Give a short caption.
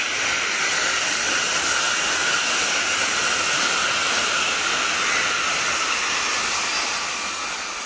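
Tokaido Shinkansen bullet trains passing at high speed.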